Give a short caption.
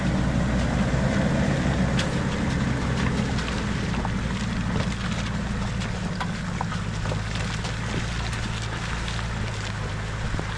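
BMW M51 2.5-litre straight-six turbodiesel of a P38 Range Rover running steadily at low speed, with scattered clicks of stones crunching under the tyres.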